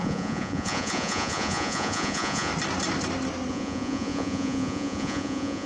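Hydraulic excavator digging into broken limestone, its diesel engine running under load while rock knocks and clatters against the steel bucket, the knocks thickest in the first half. A steady engine hum holds through the rest.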